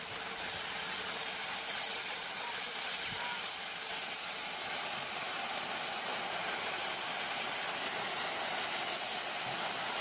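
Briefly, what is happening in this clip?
Rebuilt Bulleid Light Pacific steam locomotive 34046 Braunton's safety valve blowing off in a steady loud hiss.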